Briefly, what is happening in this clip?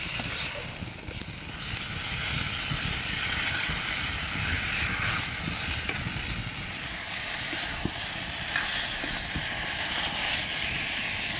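Chicken frying in hot oil in a pot, sizzling steadily while it is stirred and mixed with a spoon, with occasional scrapes and clicks of the utensil. The sizzle swells and eases as the pieces are turned.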